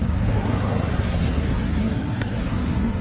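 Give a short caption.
City street traffic with a car engine running close by: a steady low hum over a wash of traffic noise.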